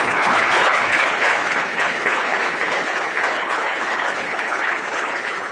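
Audience applauding in an auditorium, breaking out suddenly and loudest in the first second, then going on steadily and easing a little.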